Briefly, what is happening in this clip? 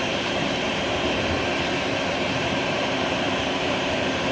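Vacuum cleaner running steadily, its motor whining at a constant pitch over the even rush of air through the hose.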